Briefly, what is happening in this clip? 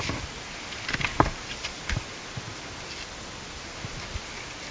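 Hiking boots stepping over loose rock and stone on a rocky trail: irregular clicks, scrapes and knocks of stone underfoot.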